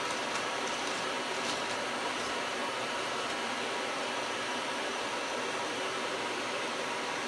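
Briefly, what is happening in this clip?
Kirby Ultimate G Diamond Edition upright vacuum with its 7-amp motor running steadily through the attached hose and hard-floor tool, sucking up coffee grounds from a tile floor.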